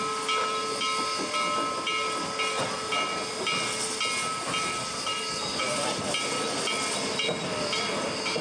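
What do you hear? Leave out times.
2-8-0 steam locomotive hissing steam steadily and loudly as it stands, with a couple of held tones in the hiss.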